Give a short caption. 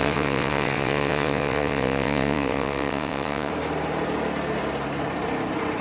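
One motor driving a 3-in-1 chaff cutter and atta chakki (flour mill), running with a steady hum and clatter.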